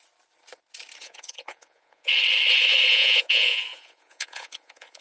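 Light clicks and rattles, then an electric espresso grinder runs for just over a second, grinding coffee beans, and stops abruptly, followed by a few more small clicks.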